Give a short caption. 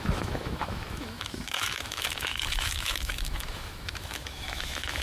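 A packet crinkling and rustling in two spells as it is cut open and emptied into a steel cup.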